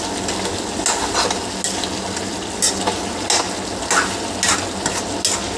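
A metal spatula scrapes and knocks against a metal kadai as chicken curry is stirred, about ten strokes. Under it runs a steady sizzle of chicken cooking in the water it has released, which is being boiled off on high flame.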